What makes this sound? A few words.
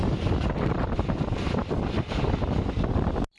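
wind noise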